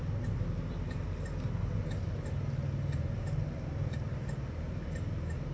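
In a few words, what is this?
wall clock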